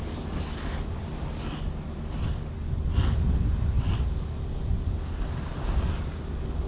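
Ramen noodles being slurped: a run of short slurps about a second apart, then a longer one, over a steady low wind rumble on the microphone.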